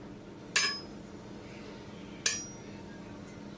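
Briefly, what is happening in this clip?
Metal spatula clinking against a glass baking dish: four short, sharp clinks with a brief ring.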